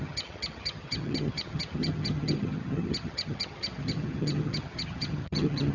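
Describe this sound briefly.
Great spotted woodpecker nestling calling from its nest hole.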